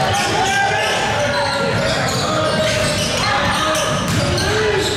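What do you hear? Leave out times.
Basketball game sounds in a gym: a basketball bouncing repeatedly on the hardwood court, with players and spectators calling out, echoing in the large hall.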